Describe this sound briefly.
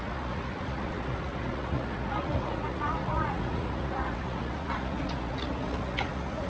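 Steady city traffic rumble from a busy road.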